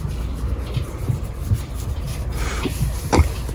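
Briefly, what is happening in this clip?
A cat's fur being scratched and stroked by hand on a bed: soft rustling of fur and bedsheet.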